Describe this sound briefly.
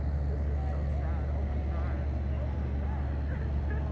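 A steady low mechanical drone, like a heavy diesel engine idling or large machinery running, unchanged throughout. Faint voices in the background.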